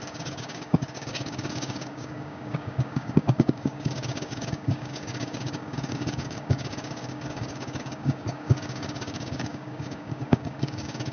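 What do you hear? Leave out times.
Mezzaluna rocking knife chopping onion and carrot for a soffritto on a round wooden board: bursts of quick knocks and scrapes of the blade on the wood, with pauses between them, over a steady low hum.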